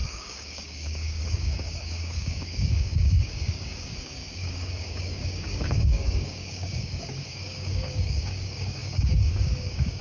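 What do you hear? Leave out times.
A steady, dense chorus of insects chirring without a break.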